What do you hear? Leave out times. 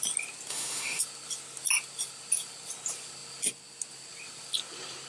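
Small, scattered metallic clicks and ticks from a hand driver turning the rear-sight screws into a Glock slide.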